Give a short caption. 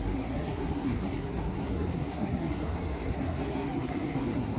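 Ordinary diesel-hauled passenger train on the move, heard from inside its fan-cooled carriage with open windows and doors: a steady rumble of wheels on the rails.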